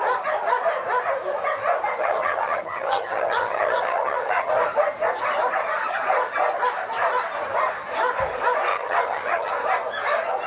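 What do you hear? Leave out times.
Many dogs barking and yelping at once in a continuous din that never lets up.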